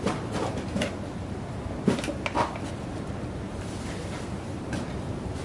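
Metal tongs clacking against a frying pan and a stainless steel tray as pan-fried dumplings are moved from one to the other: a string of sharp clacks, loudest around two seconds in and near the end, over a steady background noise.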